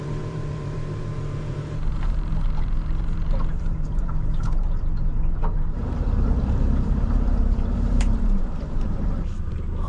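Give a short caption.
Boat engine running steadily under way.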